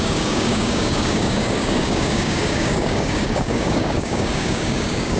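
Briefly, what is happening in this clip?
Steady, loud mechanical rumble of a railway locomotive running while standing at a station platform, heaviest in the low range, without any clear rhythm.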